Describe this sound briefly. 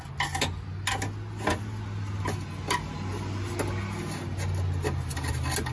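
Scattered clicks and knocks of a plastic fog light housing and its mounting being handled and fitted back into place.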